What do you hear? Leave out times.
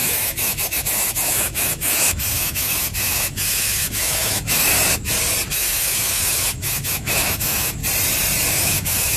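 Aerosol spray-paint can hissing in repeated bursts as the nozzle is pressed and released.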